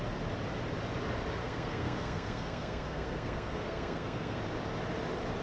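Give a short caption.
Loud, steady drone of a B-17 bomber's four Wright R-1820 Cyclone radial engines in cruise flight, heard from inside the fuselage together with a rush of air.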